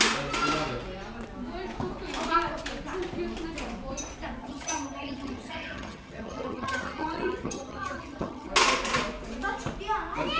sounds in a narrow Dalmatian street - everyday life
childrens' voices, sounds coming from an open window
Croatia, 28 August